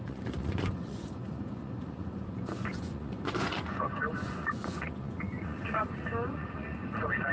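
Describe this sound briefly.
Steady low hum of a car's cabin with the engine running, broken by scattered clicks and crinkly rustling of a snack bag as pretzels are eaten.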